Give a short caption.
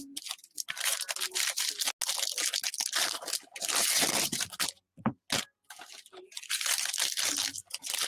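Foil trading-card pack wrappers being torn open and crinkled, with cards rustling, in repeated bursts broken by a couple of short silent gaps.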